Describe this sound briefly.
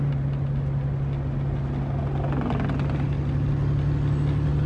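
Heavy truck's diesel engine running under way, heard from inside the cab.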